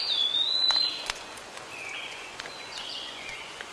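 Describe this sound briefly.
Wild songbirds singing.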